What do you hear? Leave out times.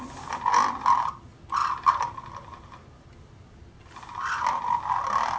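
Vintage G.I. Joe Troubleshooter talking unit playing its recorded voice through a small loose speaker, garbled and not clear, in three broken stretches while its playback speed is adjusted.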